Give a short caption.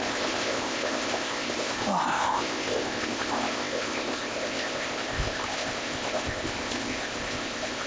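Mountain stream running over rocks, a steady rushing and trickling.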